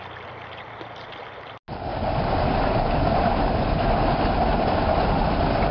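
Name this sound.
water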